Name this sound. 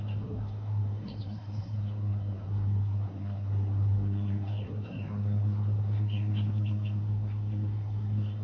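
bird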